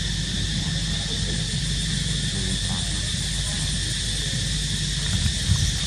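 Steady chorus of insects buzzing in the trees in a high, unbroken drone, over a low steady rumble.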